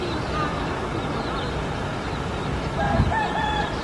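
A rooster crowing faintly once, about three seconds in, with a low thump at the same moment. Faint small bird chirps sound over a quiet background.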